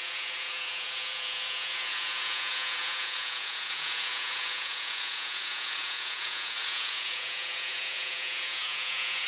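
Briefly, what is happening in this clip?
Handheld power tool with an abrasive attachment running continuously, scuffing paint and rust off the car's engine-bay sheet metal.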